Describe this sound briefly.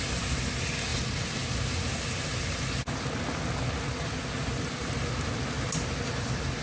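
Soy-based braising sauce bubbling and sizzling at a steady boil in a frying pan around slices of beef as they simmer down.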